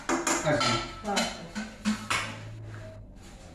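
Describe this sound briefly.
A metal spoon clinking and scraping against a steel cooking pot while stirring.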